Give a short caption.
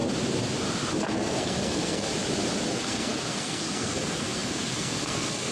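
Thunder rumbling.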